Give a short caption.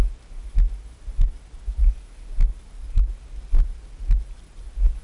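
Walking footsteps on grass and dry leaf litter.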